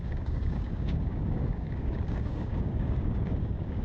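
Wind rushing over the microphone of a camera on a moving mountain bike, a steady low rumble, with a few faint clicks on top.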